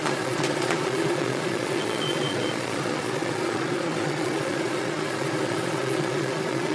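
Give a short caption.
Steady rush of running water in a stainless-steel kitchen sink, over a steady hum.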